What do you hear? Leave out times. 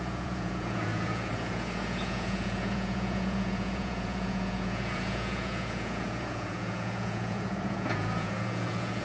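Hitachi Zaxis 120 excavator's diesel engine running steadily with an even hum as the machine travels on its tracks.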